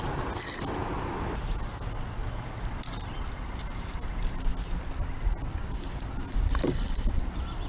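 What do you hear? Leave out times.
Fishing rods and gear being handled on a kayak: scattered clicks and clatters.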